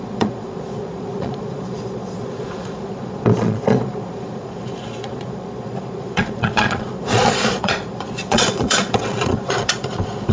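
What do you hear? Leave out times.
Clicks, knocks and scraping of plastic and metal parts as a Super Technicolor 580 projector is handled and its housing taken off.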